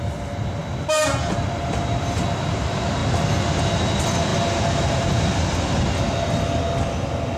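A ChS4 electric locomotive running light past at low speed, its wheels rumbling on the rails with a steady whine from the machine. Less than one and a half seconds in it gives one short toot of its horn, the loudest sound.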